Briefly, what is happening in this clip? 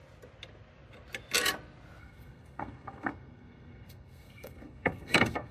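A series of scattered knocks and clicks over a faint steady background.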